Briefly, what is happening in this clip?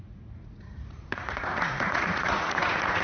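Near quiet.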